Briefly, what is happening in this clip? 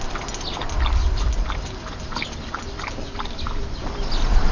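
A poodle eating from a stainless-steel bowl, with quick irregular crunches and clicks.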